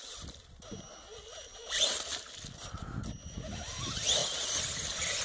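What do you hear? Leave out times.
RC Clodbuster monster truck driving through mud.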